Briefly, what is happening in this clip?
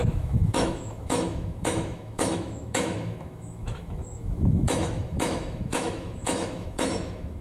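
Hammer strikes on steel inside a Krone BiG Pack baler as its repaired ram is refitted.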